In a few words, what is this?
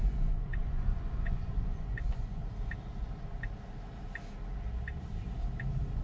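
turn signal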